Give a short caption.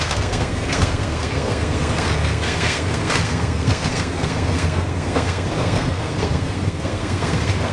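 Heritage tram No. 29 running along its track, heard on board: a steady low hum from its running gear with the wheels clicking and rattling over the rails.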